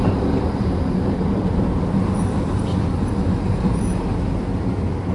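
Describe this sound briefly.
Trams running over cobbled street track: rumbling wheels and running gear.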